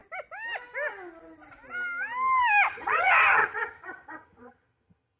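High-pitched yelping and twittering calls from African wild dogs and a hyena in a standoff. First comes a quick run of short rising-and-falling calls, then one longer arched call about one and a half seconds in, the loudest. A fast string of shorter calls follows and fades away.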